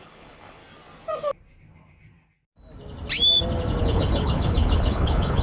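Channel intro soundtrack: after about a second of dead silence, a rising swish and then a rapid, high chirping trill of birdsong over a low, rushing background hiss.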